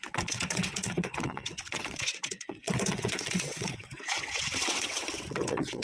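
Irregular knocks and clatter in a small boat as a caught tuna and fishing line are handled on the deck, with water splashing against the hull. The loudest knocks come about halfway through.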